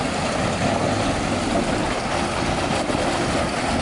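Jeep Wrangler's engine running steadily under load as it crawls over muddy rocks, with a dense rushing noise over it.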